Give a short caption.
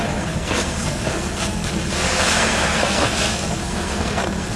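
Wet squelching and crackling of thick soap foam as a large sponge is squeezed by hand, coming in several surges, over a steady low hum.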